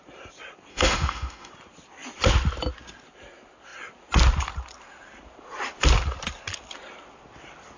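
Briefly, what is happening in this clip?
Tuatahi work axe chopping into an old, semi-dry, partly frozen sugar maple log.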